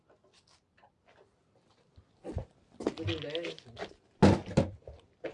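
Nearly quiet at first, then in the second half a few sharp knocks mixed with brief bits of voice.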